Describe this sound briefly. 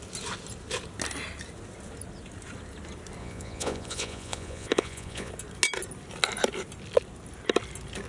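A steel slotted spoon clinking against the sides of a large metal pot while noodles are stirred in boiling water.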